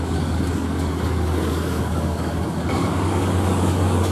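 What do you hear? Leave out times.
Heavy diesel trucks passing, their engines running with a deep steady drone over tyre and road noise.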